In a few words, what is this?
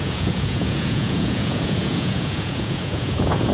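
stream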